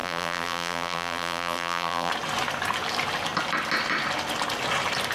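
Wooden spatula stirring jackfruit simmering in coconut-milk curry in a metal pot, with the liquid bubbling throughout and irregular small clicks and scrapes of the spatula against the pot.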